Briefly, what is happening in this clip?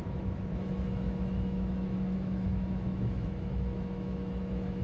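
Jet airliner cabin noise while taxiing after landing: the engines' steady drone at taxi power with a low rumble, heard from inside the cabin, with a few constant tones running through it.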